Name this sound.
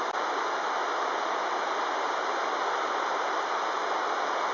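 river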